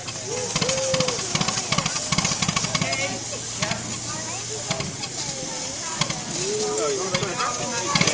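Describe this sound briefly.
Miniature live-steam locomotive hissing steam as it pulls away with a full load of passengers, its wheels slipping badly.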